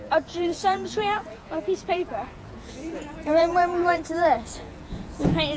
Efford Walk Two: Crazy Glue groupss mural - Crazy Glue groupss mural
Plymouth, UK